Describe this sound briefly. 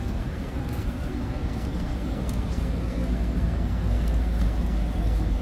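City road traffic.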